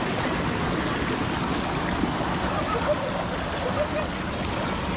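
Water rushing steadily over and between granite boulders in a shallow rocky stream.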